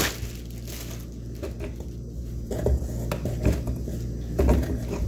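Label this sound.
plastic bag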